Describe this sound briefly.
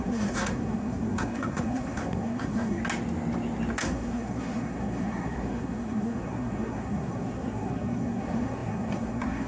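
Harman Kardon CD491 cassette deck being loaded.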